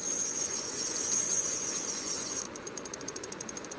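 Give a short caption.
Spinning reel's drag clicking rapidly as a hooked fish, taken for a big pike, pulls line against the bent rod.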